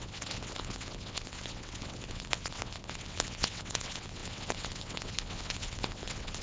Sound effects > Other
Suburban Firepit 2025-06-14 10PM, Some Neighborhood Noise
Small fire in my backyard pit, medium sized logs, 10PM, sizzles are from juniper branches flaring. There's some random noise like cars and dogs barking in the background. Recorded with a Zoom H4n in close proximity.
H4n, outdoors, firepit, neighborhood, fire, Zoom